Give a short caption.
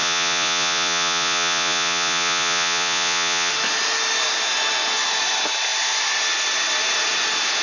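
A portable band saw runs steadily while cutting a small part.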